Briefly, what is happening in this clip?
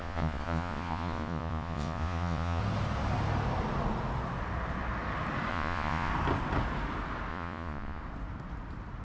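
A car driving past on the street.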